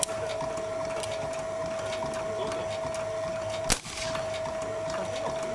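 A single rifle shot about four seconds in, by far the loudest sound, over a steady high-pitched whine and scattered light wooden clicks and creaks.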